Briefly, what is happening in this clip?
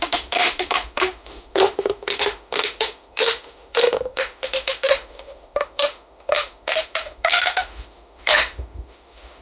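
A ribbed plastic pop tube being stretched and squeezed: a long irregular run of sharp plastic clicks and pops.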